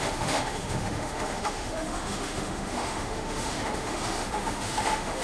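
Hospital ambience: a steady background of room noise, broken twice by a pair of brief rattling clatters about half a second apart, once just after the start and once near the end.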